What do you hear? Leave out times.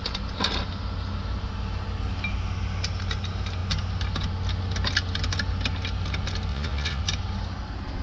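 Hydraulic floor jack being handled and pumped under a trailer tongue: scattered metallic clicks and clanks.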